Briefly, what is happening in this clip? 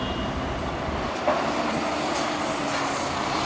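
Diesel engine of a Hitachi Zaxis 350 excavator running under load while it loads a dump truck, with a few clanks and knocks of soil and rock landing in the truck's steel tipper body.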